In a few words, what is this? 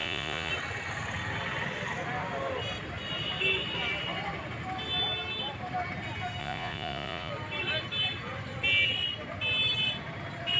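street traffic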